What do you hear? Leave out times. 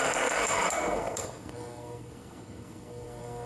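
Sailrite LSZ-1 Ultrafeed portable walking-foot sewing machine stitching a seam through four layers of medium-weight upholstery fabric: a steady motor whine with rapid needle ticking.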